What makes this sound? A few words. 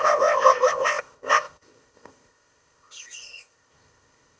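dog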